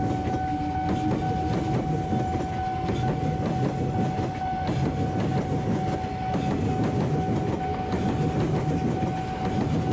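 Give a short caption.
A level-crossing warning signal sounds one steady tone over a low rumble of waiting traffic.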